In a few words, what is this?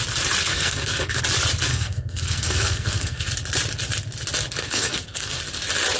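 plastic bag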